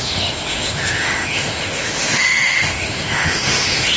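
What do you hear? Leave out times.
Birds calling outdoors: many short, scattered calls over a steady background.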